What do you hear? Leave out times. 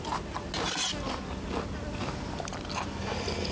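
Close-miked eating.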